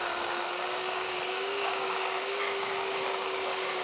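Electric chainsaw with a 14-inch bar ripping lengthwise through a cedar log, its motor holding a steady whine under the hiss of the chain cutting wood. The saw is in a slow plunge-cut rip, worked with no more than its own weight.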